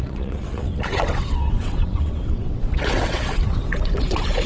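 Wind buffeting the microphone in a steady low rumble, with water sloshing in the shallows.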